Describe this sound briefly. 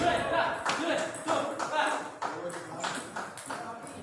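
Table tennis ball clicking off paddles and bouncing on the table during a rally, a string of sharp pings.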